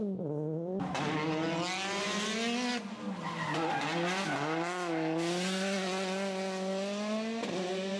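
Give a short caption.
Rally car engines revving hard, the pitch climbing and dropping again and again through gear changes and corners, with tyre and gravel noise beneath. The cars heard include a Škoda Fabia R5 with its turbocharged four-cylinder.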